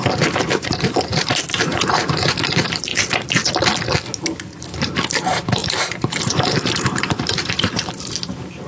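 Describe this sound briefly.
Close-miked chewing and crunching of a spicy raw-fish salad with crisp shredded vegetables: dense, continuous wet crunches with a few brief pauses between mouthfuls.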